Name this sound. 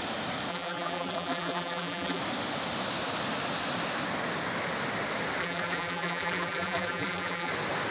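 waterfall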